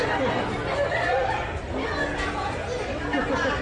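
Several people chattering, voices overlapping at a steady level.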